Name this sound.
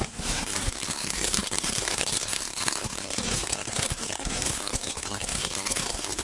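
static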